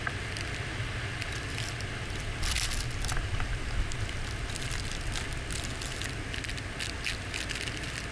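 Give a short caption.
Blizzard wind buffeting the camera microphone in a steady low rumble, with wind-driven snow striking the camera in irregular crackling ticks.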